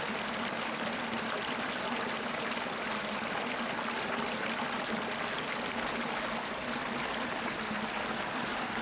三芝區古庄里, New Taipei City - Irrigation waterway
Irrigation waterway
Zoom H4n+ Rode NT4